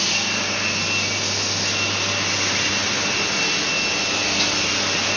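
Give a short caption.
Steady fan noise from the cooling system of a powered-on 1500 W fiber laser welding machine, with a thin high whine and a low hum under it.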